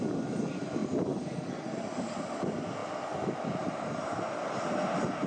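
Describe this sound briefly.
Class 43 diesel power car of a First Great Western HST (InterCity 125) running as the train moves slowly through the station: a steady engine drone.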